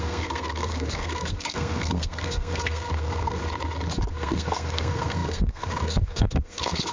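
Narrow hand carving chisel cutting and scraping along the edges of a relief-carved pattern in a wooden board: a continuous dry scratching, broken by a few brief silences near the end.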